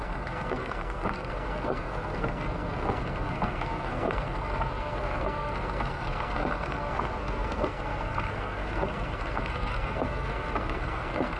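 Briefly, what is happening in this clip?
Rain pattering on the car's windshield and roof, heard from inside the car: a steady hiss with many irregular drop ticks over the low rumble of the car driving on the wet road.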